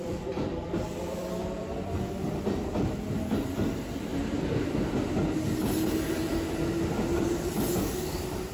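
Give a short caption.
Kintetsu commuter electric train pulling out of the station: its motor whine rises slowly in pitch over a steady clatter of wheels on the rail joints.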